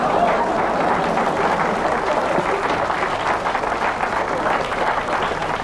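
Audience applauding: a dense, steady clapping that eases off slightly near the end.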